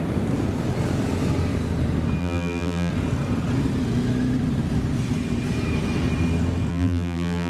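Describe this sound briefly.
A procession of motorcycles and scooters riding past one after another, their engines overlapping in a steady, continuous noise.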